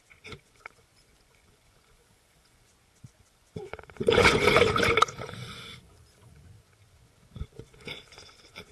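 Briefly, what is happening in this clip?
Scuba diver's exhaled breath bubbling out of the regulator underwater.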